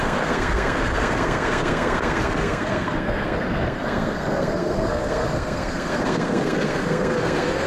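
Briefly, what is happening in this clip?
Wind rushing over the microphone and tyre noise while riding an electric fat bike along a packed-snow trail.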